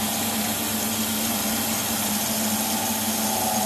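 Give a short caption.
A machine running steadily: a continuous whirring noise over a steady low hum, like an electric motor and fan.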